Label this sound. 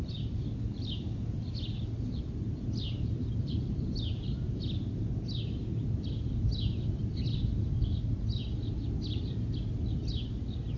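animal chirp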